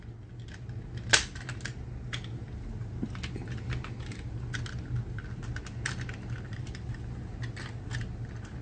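Light, irregular plastic clicks and taps from the internal trigger and catch mechanism of an opened Adventure Force Desperado foam-dart blaster being worked by hand, with one sharper click about a second in. A steady low hum runs underneath.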